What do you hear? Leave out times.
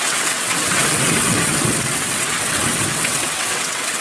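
Heavy rain falling steadily in a thunderstorm.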